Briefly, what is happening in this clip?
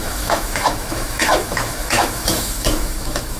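Bean sprouts and vegetables being stir-fried in a wok: a faint sizzle under frequent scrapes and taps of the spatula against the pan.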